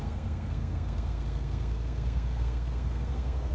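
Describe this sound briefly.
Scania double-decker bus on the move, heard from inside the passenger saloon: a steady low engine drone and road rumble. The engine note shifts up and down a few times as the bus changes speed.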